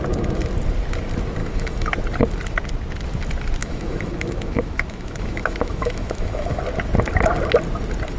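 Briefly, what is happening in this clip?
Muffled underwater sound picked up by a submerged camera while snorkeling.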